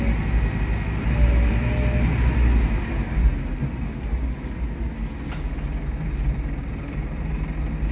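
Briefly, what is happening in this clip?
Scania K230UB OmniLink bus under way, heard from inside the saloon: its engine and ZF Ecomat automatic gearbox pulling along.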